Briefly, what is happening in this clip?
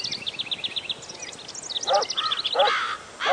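Birds calling.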